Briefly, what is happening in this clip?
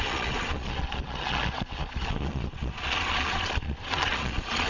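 Mountain bike riding over a rough dirt singletrack: a steady rumble of wind buffeting the handlebar-mounted camera's microphone and knobby tyres rolling on dirt, with frequent rattles and clatters of the bike over bumps.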